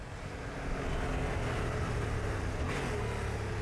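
Yamaha MT-07's parallel-twin engine running on its stock exhaust under way, mixed with wind and road noise. It grows louder about a second in as the bike pulls, then holds steady.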